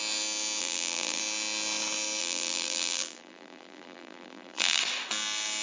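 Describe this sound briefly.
TIG welding arc buzzing steadily while tacking metal plates onto an exhaust manifold.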